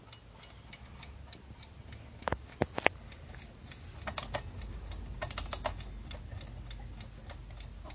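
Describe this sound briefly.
Antique Veglia mechanical alarm clock ticking faintly and steadily at a quick, even beat.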